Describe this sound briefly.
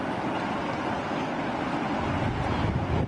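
River rapids rushing as a steady hiss of white water.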